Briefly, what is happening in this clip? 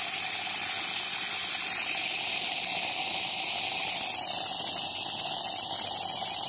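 Cafelffe EM653-3C espresso machine's steam wand hissing steadily into a stainless steel pitcher as the leftover steam pressure is released on the hot-water setting, with a low machine hum underneath.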